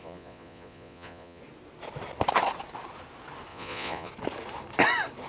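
A person coughing in a small room: a burst of coughing about two seconds in, and two sharper coughs near the end, the first of these the loudest.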